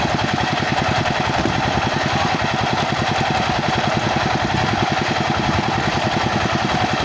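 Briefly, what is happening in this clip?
Engine-driven portable circular sawmill (serkel) running steadily while it rips a kapok (randu) log into planks.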